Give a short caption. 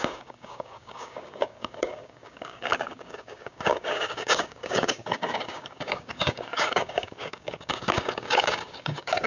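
A small cardboard toy box being opened by hand and a die-cast car taken out of it: a long stretch of rustling and scraping cardboard.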